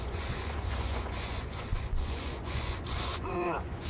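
A man breathing hard in quick, ragged breaths, about two to three a second, with a short falling groan about three and a half seconds in: a wounded soldier in pain while his wound is treated.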